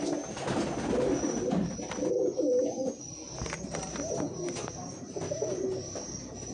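Domestic pigeons cooing, several low wavering coos that are thickest in the first half and fainter toward the end.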